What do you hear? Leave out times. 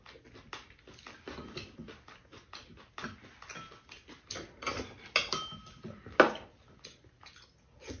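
Spoons and chopsticks clinking and scraping against ceramic bowls as two people eat, in many short scattered taps, a few ringing briefly.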